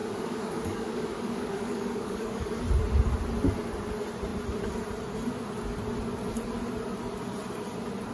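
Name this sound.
honey bees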